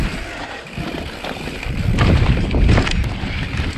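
Wind buffeting the microphone over the rumble and rattle of a mountain bike riding rough ground, with scattered knocks; it gets louder about halfway through.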